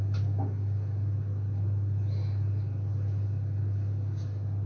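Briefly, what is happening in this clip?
A steady low electrical hum.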